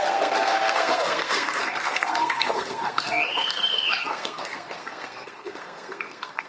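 Audience applauding, with a few cheering voices calling out. The clapping dies away over the last few seconds.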